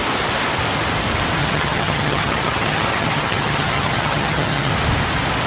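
Steady, dense rain falling and splashing on muddy ground and puddles.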